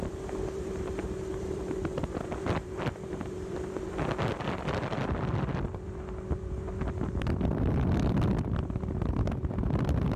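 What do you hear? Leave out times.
A small motorboat's engine running steadily while the boat is under way, with a steady hum.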